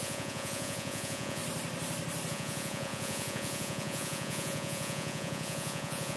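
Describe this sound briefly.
Gravity-feed air spray gun hissing in many short bursts as paint is sprayed onto an engine block, over a steady low motor hum.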